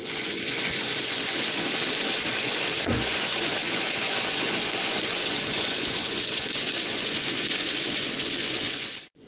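Toast sandwiches sizzling between the hot plates of a Blokker electric contact grill as its lid presses down on them, a steady sizzle that builds over the first second. A single sharp knock about three seconds in.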